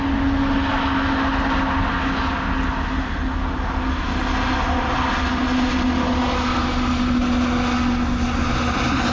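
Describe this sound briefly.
An airplane passing over.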